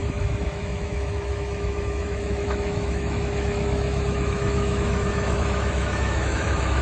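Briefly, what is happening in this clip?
Caterpillar excavator's diesel engine idling steadily: a low rumble with a steady hum held above it.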